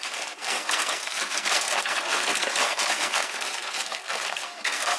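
Plastic zip-top bag crinkling and rustling in an irregular run as it is shaken by hand, tossing razor clams in a coating of crushed saltines and flour.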